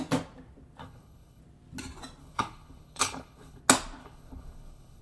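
A series of sharp clicks and knocks, about half a dozen, from hands handling trading cards in hard plastic magnetic holders in a box.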